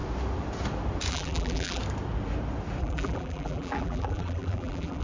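Knife sawing open a homemade pita bread on a wooden table: a few short scraping strokes through the crust, then a light knock of the blade about four seconds in.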